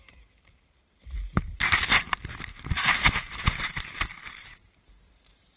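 Plastic sledge scraping and hissing through snow right up to the camera, with several sharp knocks. It starts about a second in and stops suddenly about four and a half seconds in.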